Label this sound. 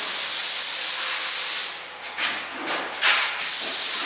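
paint sprayer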